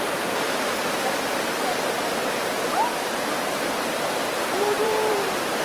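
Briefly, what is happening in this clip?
Steady rush of a mountain stream's waterfalls pouring over rocks into a pool, an even hiss of falling water.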